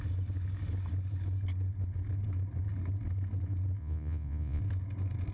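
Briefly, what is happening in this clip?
Loud, steady low rumble of a bicycle riding over wet pavement, the road vibration and wind picked up by a GoPro camera clamped to the seat post.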